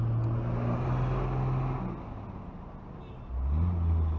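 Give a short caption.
Continuous rushing of a swollen, muddy river in flood, under a steady low hum.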